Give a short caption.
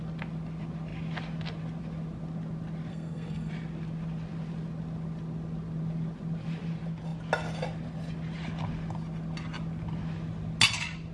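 Kitchen utensils handled at a cutting board: light taps and clinks of a knife, spoon and plate.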